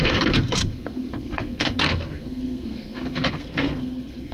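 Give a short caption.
Thin clear plastic blister packaging crinkling and crackling as it is lifted off and handled, with a few sharp plastic clicks.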